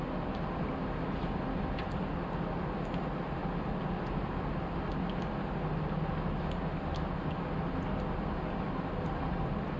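An engine idling steadily, with faint high clicks here and there.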